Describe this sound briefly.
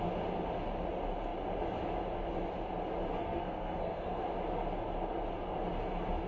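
Passenger train running steadily across a steel truss bridge, heard from inside the carriage: an even, continuous rumble of wheels on rails and the bridge structure.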